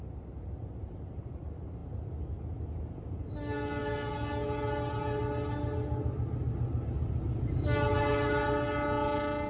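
CC 206 diesel-electric locomotive approaching with its engine rumbling louder, then sounding two long horn blasts as the semboyan 35 warning signal: the first about three and a half seconds in, lasting about three seconds, and the second, louder, a little over a second later.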